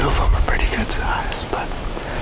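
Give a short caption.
A man whispering close to the microphone.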